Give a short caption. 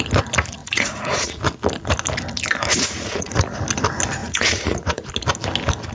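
Close-miked chewing of seafood: a dense, unbroken run of sharp wet clicks and crunches from the mouth.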